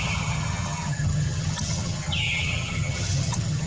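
A short high-pitched animal call, twice about two seconds apart, over a low steady rumble, with a single sharp click near the middle.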